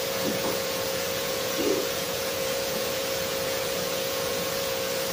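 Near-quiet room tone with a faint steady electrical hum at one pitch, and two faint, brief soft sounds in the first two seconds.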